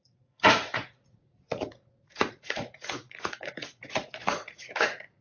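A deck of tarot cards being shuffled by hand: one loud papery swipe about half a second in, then a quick run of card flicks and clicks.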